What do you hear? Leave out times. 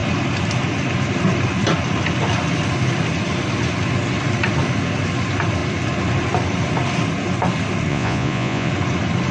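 Chicken cooking in coconut-milk sauce in a wok on a gas stove: a steady simmering sizzle with a few small pops scattered through it.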